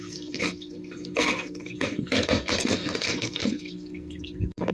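Scattered light clicks and knocks from plastic toys and the camera being handled on a wooden table, most of them in the middle of the stretch, over a faint steady hum.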